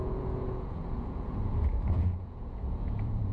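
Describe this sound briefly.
Alfa Romeo Giulia Quadrifoglio's twin-turbo V6 heard from inside the cabin, driven hard on track, its pitch climbing and dropping repeatedly with gear changes over a steady low road rumble.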